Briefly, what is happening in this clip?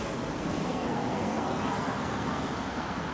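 Jet aircraft engines running at an airfield.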